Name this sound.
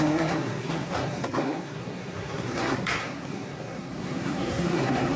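dishes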